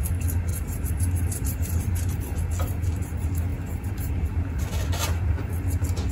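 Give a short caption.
Fine grains sprinkled from the fingers onto tomatoes and a ceramic baking dish, landing as faint, scattered ticks, over a steady low hum.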